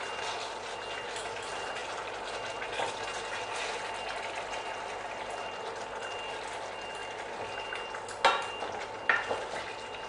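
Rohu fish curry in a yogurt gravy sizzling and simmering in a stainless steel pan on low heat, with a steady hiss. A wooden spatula scrapes and taps the pan as the fish pieces are turned, with two sharper knocks near the end.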